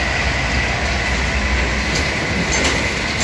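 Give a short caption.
Class 241 'Ludmilla' diesel locomotive running under load as it hauls a heavy timber train past.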